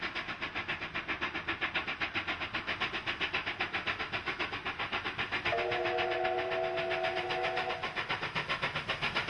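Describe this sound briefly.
NSW steam locomotive 3801 working hard with a train, its exhaust beating rapidly and evenly and growing louder as it draws nearer.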